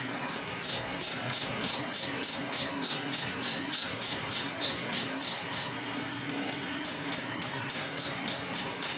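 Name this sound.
ratchet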